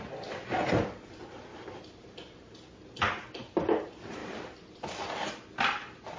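Lightsaber box and its packing tray being handled: a few sudden knocks and scrapes with pauses between them, the loudest about half a second in.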